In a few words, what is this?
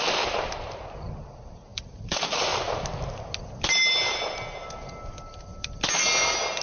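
pistol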